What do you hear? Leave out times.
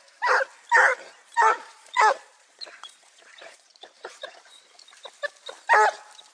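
A pack of hare-hunting hounds giving tongue.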